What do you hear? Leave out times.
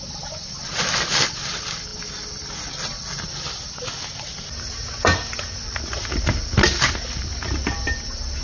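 A steady high-pitched insect chorus.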